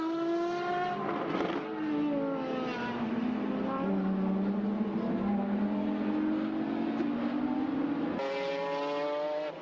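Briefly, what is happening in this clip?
Several racing sports cars' engines passing one after another through a corner, overlapping throughout.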